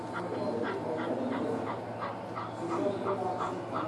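Model steam locomotive's sound unit chuffing steadily, about four chuffs a second, as the train runs slowly along the layout, over a low steady hum.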